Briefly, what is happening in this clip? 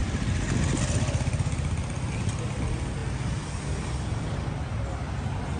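Street traffic.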